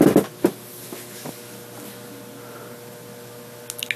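A brief burst of handling noise as the phone is moved, then quiet room tone with a faint steady electrical hum and a couple of small clicks near the end.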